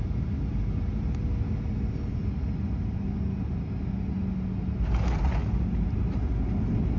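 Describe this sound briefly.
Boeing 737 cabin noise during the landing: a steady low rumble.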